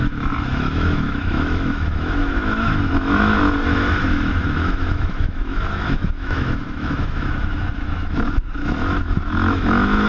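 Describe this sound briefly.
KTM off-road motorcycle engine running under load, its revs rising and falling again and again as the bike is ridden over rough ground, with scattered knocks and rattles from the bumps.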